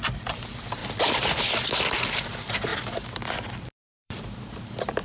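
Handling noise: rustling with small irregular scrapes and clicks as the OBD-II cable's plug is handled and fitted to a handheld scan tool. The sound drops out briefly about three and a half seconds in.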